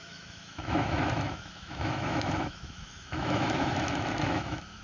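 Handheld blowtorch flame hissing in three bursts, each a second or so long, starting and stopping abruptly, as it is held to a pile of dry twigs to light a fire.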